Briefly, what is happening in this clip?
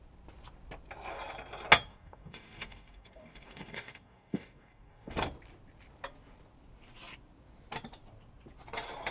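Scattered footsteps, clicks and metal knocks as a motorcycle is handled and levered up onto an ABBA lift stand.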